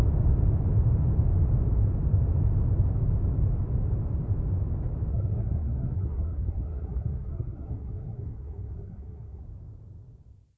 Aéroport de Bahreïn-Muharraq, Rd, Muharraq, Bahreïn - Barhain International Airport - Flight LH0636 form Frankfurt
Barhain International Airport - Flight LH0636 form Frankfurt
Ambiance dans l'avion à l'atterrissage.